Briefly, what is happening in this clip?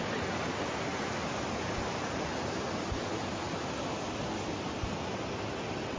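Mountain river rushing over rocks: a steady, even rush of water, with a few soft low thumps.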